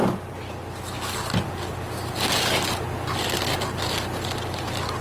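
Two sharp knocks on the tabletop, about half a second and one and a half seconds in, then the dry rustle and scrape of a pleated paper medallion being picked up and handled.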